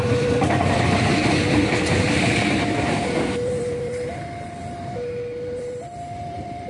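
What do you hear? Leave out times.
Level-crossing warning alarm repeating a two-tone signal, alternating between a higher and a lower pitch.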